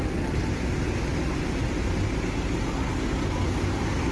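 Large coach buses' diesel engines running as the buses pull out and manoeuvre across the terminal apron: a steady low noise with no distinct pitch.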